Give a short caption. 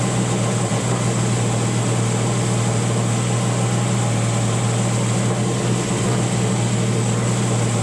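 Race car engine of a NASCAR Xfinity Series Toyota GR Supra running steadily at a fast idle.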